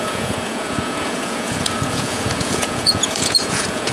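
Metal pulley and hook on a rope line clinking as a bucket of soil is hung from it: a light click about two seconds in, then a cluster of clicks with short high squeaks in the last second.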